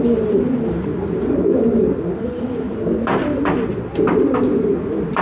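Domestic pigeons cooing steadily in a loft, with a few short sharp clicks about halfway through and near the end.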